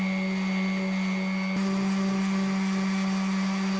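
Handheld electric orbital sander running at a steady pitch against the car's wheel arch. It cuts off suddenly near the end.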